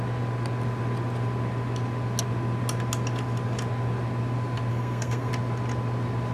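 A running Tektronix Type 564 storage oscilloscope gives a steady low electrical hum with a thin steady high whine over it. A few faint ticks are scattered through the middle.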